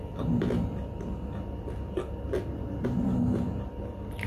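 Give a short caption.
Close-up eating sounds: a crisp white kerupuk cracker being snapped and crunched in the mouth, with soft chewing between the crunches. A few sharp clicks come from a metal spoon in a ceramic bowl of rawon soup.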